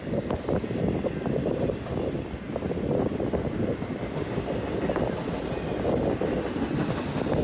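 Intermodal freight cars, trailers on flatcars and double-stack container well cars, rolling past: a loud, steady rumble of steel wheels on rail with a quick, irregular run of clicks and clacks.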